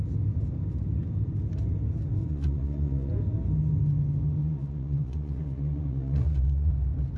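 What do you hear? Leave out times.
Cabin noise inside a turboprop airliner on its landing roll.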